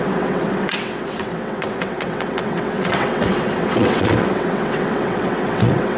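Hands handling a plastic tractor grille on a table: scattered light clicks and taps, with louder knocks about three and a half seconds in and near the end, over a steady background hum.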